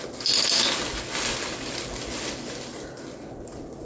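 Rustling of craft materials being handled, loudest about half a second in, then fading to faint rustles.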